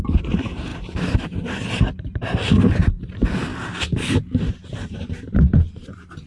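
Handling noise from a handheld camera and bumping about in a truck's sleeper cab: irregular rustles, scrapes and several dull knocks over a low steady hum.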